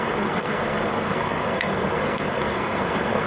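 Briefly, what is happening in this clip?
Hands handling and rubbing a wax candle core in a paper tissue: a few light, separate clicks and soft handling noise over faint room hiss.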